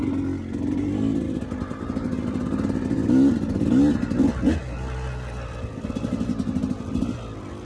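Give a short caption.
Yamaha YZ250 dirt bike engine under way.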